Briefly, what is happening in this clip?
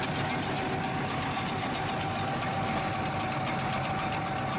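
Volvo EC700CL excavator's diesel engine running, heard from inside its cab.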